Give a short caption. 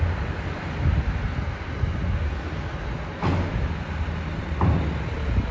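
Steady low rumble of outdoor city background noise, with a few short knocks along the way.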